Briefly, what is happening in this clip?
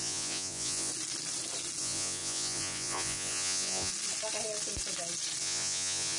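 Butter sizzling and bubbling as it melts in a nonstick pan, stirred with a wooden spatula. The spatula gives a few light taps and scrapes against the pan.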